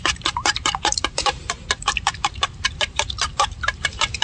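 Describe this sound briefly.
Wooden spork beating eggs in a small metal cup.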